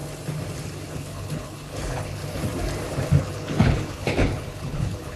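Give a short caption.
Spatula stirring and turning cooked rice in a frying pan, with soft scrapes and knocks against the pan.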